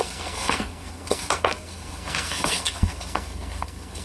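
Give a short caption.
Spoon and ingredient containers being handled over a stainless steel mixing bowl as sugar and salt are spooned in: irregular clinks, taps and scrapes of utensil on metal and container, with short rustles.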